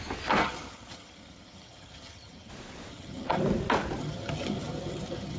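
Wooden knocks as a stingless-bee hive box and its lid are handled and set down: one near the start, a louder one just under half a second in, and two more about three and a half seconds in, half a second apart.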